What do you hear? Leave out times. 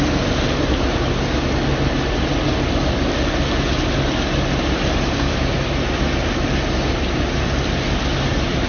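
A steady low engine drone with wind and water noise, heard from a boat on the water.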